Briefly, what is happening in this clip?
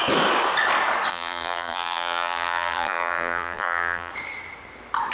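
Table tennis ball hit back and forth by rackets and bouncing on the table in quick rallies.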